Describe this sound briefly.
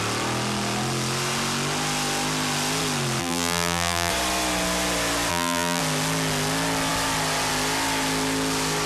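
Pulling tractor's engine at full throttle, hauling the weight sled down the track.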